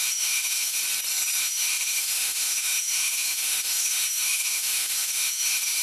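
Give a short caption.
CNC router spindles milling a foam block, heard in fast motion: a steady high whine over a cutting hiss, with frequent irregular ticks.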